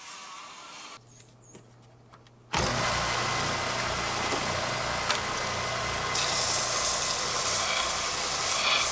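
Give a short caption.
Benchtop oscillating edge-belt sander running, its motor humming.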